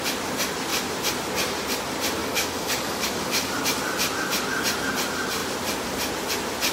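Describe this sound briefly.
Kapalbhati breathing.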